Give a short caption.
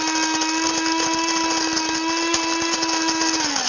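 Cuisinart Supreme Grind electric burr coffee grinder grinding beans on a medium setting: a steady motor whine over a grinding hiss, its pitch creeping slightly upward.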